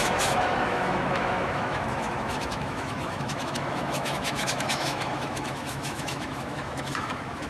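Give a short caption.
Small paint brush scrubbing degreaser foam over a plastic engine cover and into the engine bay's corners and crevices.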